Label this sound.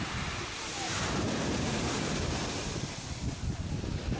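ocean waves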